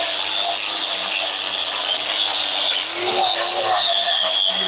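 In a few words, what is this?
power tool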